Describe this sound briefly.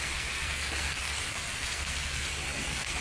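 Steady rain: a continuous hiss with scattered drop ticks, over a low steady rumble.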